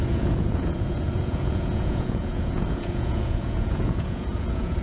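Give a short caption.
Police motorcycle engines running steadily with road and wind noise as the column rides.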